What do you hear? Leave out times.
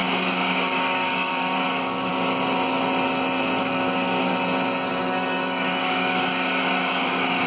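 Maslow CNC's router spinning and cutting a slot through plywood: a steady motor whine with the bit chewing through the wood.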